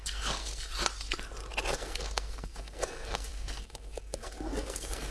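Close-miked biting and chewing of frozen shaved-ice balls, a fast run of sharp, crisp crunches as the hard ice breaks between the teeth.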